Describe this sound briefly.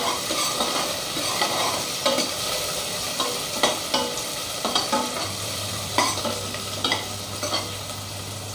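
Shallots frying in hot sunflower oil in a steel pot, sizzling while being stirred with a spoon that scrapes and clicks against the pot.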